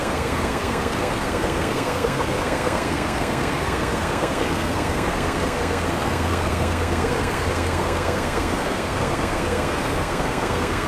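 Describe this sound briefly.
Aquarium bubbling: a stream of fine air bubbles rising through the tank water and breaking at the surface, a steady hiss.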